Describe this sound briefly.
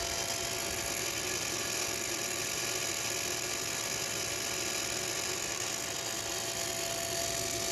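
5-inch gauge Pansy model steam locomotive running on a rolling road, its exhaust beating rapidly and evenly with steam hiss.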